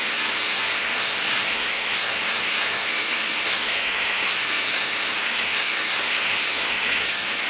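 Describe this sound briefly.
Steady rain falling on a wet concrete yard and its puddles, an even hiss that holds at the same strength throughout.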